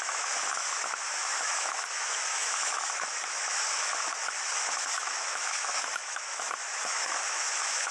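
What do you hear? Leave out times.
Shallow river riffles rushing and splashing over rocks: a steady rush with many small, sharp ticks of water close by.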